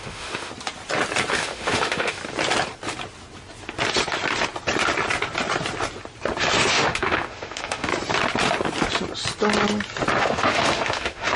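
A mailer package being opened and handled, its wrapping crinkling and rustling in runs of short bursts, with paper envelopes being pulled out and set down.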